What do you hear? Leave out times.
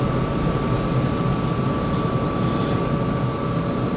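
Tram running on rails: a steady rumble with a constant whine.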